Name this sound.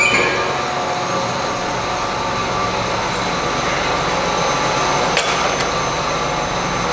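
tractor engine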